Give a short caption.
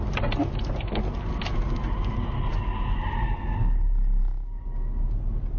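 Road noise heard from inside a car driving on a wet highway in the rain: a steady low rumble of tyres on the wet road.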